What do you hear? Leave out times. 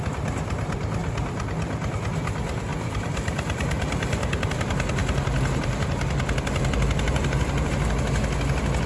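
The engine of a self-propelled grass-cutting tractor runs steadily under load while its cutter and blower chop standing grass and blow it into the trailer cage.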